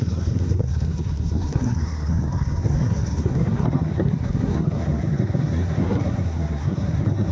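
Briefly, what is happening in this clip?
Steady wind noise on the microphone from riding on a moving motorcycle, with the motorcycle's engine running beneath it.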